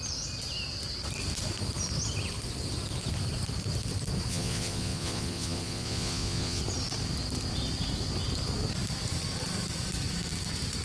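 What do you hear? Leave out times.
Forest ambience: a steady, high-pitched insect drone with scattered short chirps.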